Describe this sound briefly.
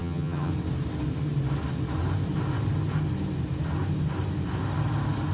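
Heavy diesel engine of a loaded multi-axle lorry running with a low, steady note as the truck inches forward around a tight hairpin bend.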